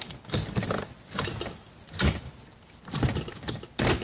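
Fingers poking and pressing a lump of slime on a plastic lid, giving short soft pops about once a second, with a sharper knock near the end.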